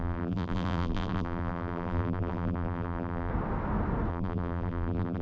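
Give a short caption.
Steady low outdoor background noise, with a few faint sharp clicks.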